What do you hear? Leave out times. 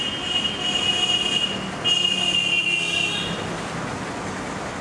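Street traffic noise with vehicle horns honking.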